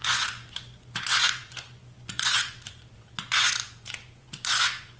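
A Tombow tape glue runner is drawn across cardstock in five quick strokes, about one a second, each a short scraping sound. The tape is sticking in the holder and not feeding out cleanly.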